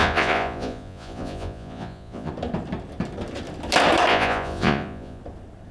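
A table football game in play: the ball knocking against the figures, rods and walls of the table. There is a flurry of clacks at the start, scattered lighter knocks, then a louder burst of hard impacts about four seconds in.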